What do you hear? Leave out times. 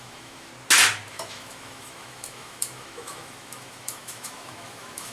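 Wire whisk stirring dry gram flour in a ceramic bowl, the wires ticking and clinking against the bowl's side.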